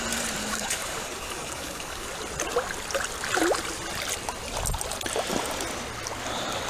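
Shallow creek water running and trickling, faint, with splashing and a few sharp knocks between about two and five seconds in as a hand pulls a folding shovel out of the streambed and lifts it from the water.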